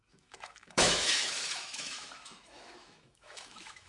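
Glass smashing: one sudden loud crash about a second in, trailing off over about two seconds.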